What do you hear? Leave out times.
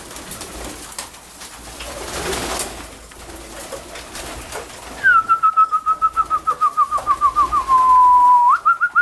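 A loft full of Saxon fancy pigeons: wings flapping, feet shuffling and soft cooing, with scattered clicks and pecking.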